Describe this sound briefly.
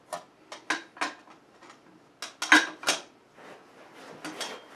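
Wrenches and a cheater bar clinking and clanking against the metal booster and sonotrode of an ultrasonic transducer as they are fitted on, in irregular sharp knocks.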